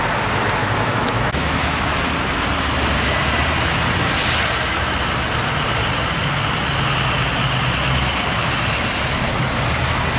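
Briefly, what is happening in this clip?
Steady freeway traffic noise from vehicles passing.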